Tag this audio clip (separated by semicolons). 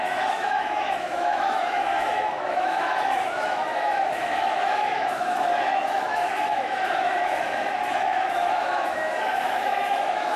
angry; riot; crowd; noisy; Prison; loud; people; rowdy